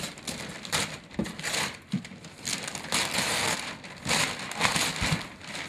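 Wrapping paper being torn and crumpled as a present is unwrapped, in irregular rustling bursts.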